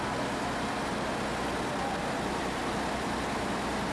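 Diesel engine of an AEC Regent RT double-decker bus running steadily as the bus creeps slowly forward.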